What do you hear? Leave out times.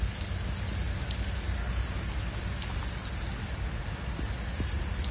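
Garden hose pistol-grip spray nozzle running a thin stream of water that splashes into a capuchin monkey's mouth as it drinks, with a few small clicks.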